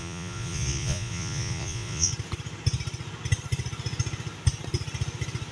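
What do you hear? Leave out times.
A small engine running steadily in the distance, heard faintly as a rapid low pulsing.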